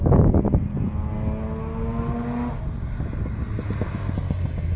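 Mazda RX-7 rotary engine revving hard under acceleration, its pitch climbing, then breaking off about two and a half seconds in before pulling again more faintly as the car approaches. Wind buffets the microphone at the start.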